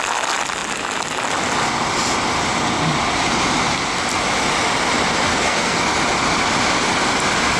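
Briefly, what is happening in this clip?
Rain falling, with a fire engine's diesel engine running.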